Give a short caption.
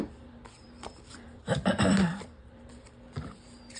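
Electric sewing machine stitching through paper in two runs, the motor whirring up to speed each time.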